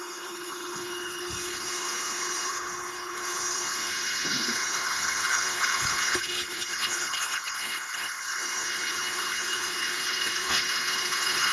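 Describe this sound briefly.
Handheld rotary tool running at a steady high speed, its small abrasive disc grinding a thin steel knife blank. The grinding hiss rises and falls as the steel is pressed to the spinning disc and eased off, over the motor's constant whine.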